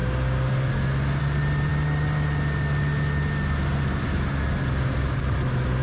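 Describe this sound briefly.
1979 Scorpion Whip TKX 440 snowmobile's two-stroke engine running under way, heard from the rider's seat.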